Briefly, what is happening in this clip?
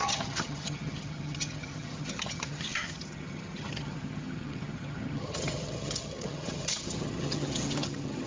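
Footsteps and rustling in dry leaf litter, with scattered crackles and snaps of twigs and leaves as someone moves about the forest floor on foot.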